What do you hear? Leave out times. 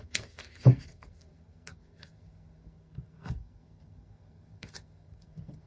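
A deck of oracle cards being shuffled by hand.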